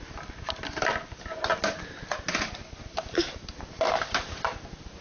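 Hard plastic toy pieces of a Happyland jungle tree playset clicking and knocking as a toddler handles them, with a louder knock about four seconds in.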